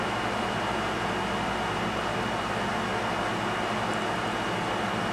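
Steady background hiss of room noise with a faint high tone running through it, and no distinct sounds.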